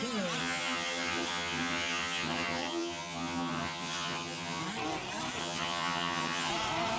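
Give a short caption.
Several 1/5-scale gas RC trucks racing, their small two-stroke engines revving up and down. Their pitches rise and fall and overlap without a break.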